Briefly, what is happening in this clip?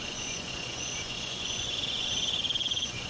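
Night-time insects calling.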